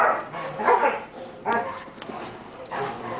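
Dogs barking during play, a string of about six short barks.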